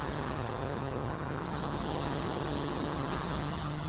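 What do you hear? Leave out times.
Small ocean waves breaking and washing up the sand, steady and fairly loud, with wind buffeting the microphone.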